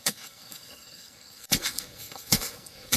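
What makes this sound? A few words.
chopping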